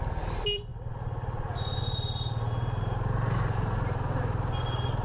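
Yamaha FZ25's single-cylinder engine running steadily while riding at an even speed, over road noise. A short high tone sounds about one and a half seconds in, and a briefer one near the end.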